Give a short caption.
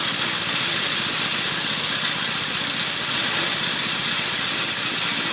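Gravity-feed spray gun hissing steadily as compressed air atomises clear coat onto a car's painted body panels.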